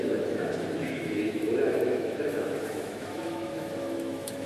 Bratislava hl.st, Námestie Franza Liszta, Bratislava-Staré Mesto, Slovakia - Pouliční hudebník v hale hlavného nádraží
Další nádražní ambient po dvou letech.
Bratislava, Slovensko, 16 February 2022, ~16:00